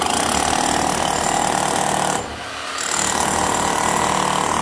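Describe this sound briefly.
Electric demolition hammer with a pointed chisel bit hammering into concrete, chipping it away.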